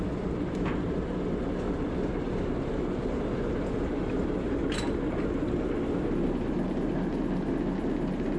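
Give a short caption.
Diesel shunter engine idling steadily beside a stationary steam locomotive, a deep even drone.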